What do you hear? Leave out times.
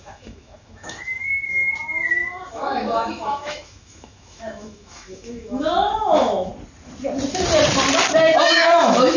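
Indistinct chatter of children and adults.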